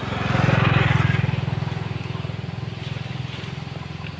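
A motor vehicle's engine passing by, loudest about a second in and then fading away.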